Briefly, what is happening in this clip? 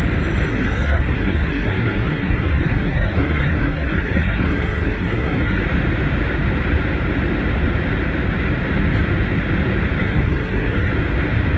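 Fertagus electric commuter train running at speed, heard from inside the carriage.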